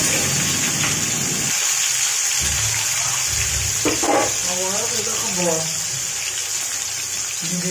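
Sliced onion frying in hot oil in an aluminium kadai, a steady sizzle, with a spatula stirring it about halfway through.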